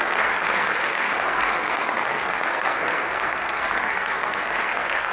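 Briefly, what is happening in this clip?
Audience applauding.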